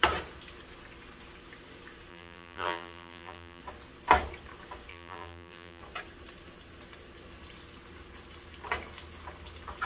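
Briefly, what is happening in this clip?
A spoon knocking and scraping against a nonstick skillet as fried rice is stirred, in irregular sharp taps.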